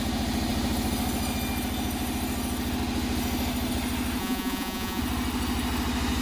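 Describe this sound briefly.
Vertical band sawmill running steadily with its blade spinning free, not yet cutting into the log: an even machine hum with a low, regular pulse.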